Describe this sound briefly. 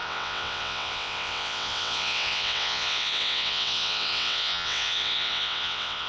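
HO-scale model diesel passenger train (Walthers Proto E9 A-B set) running along the track: a steady whir of motor and wheels on rail.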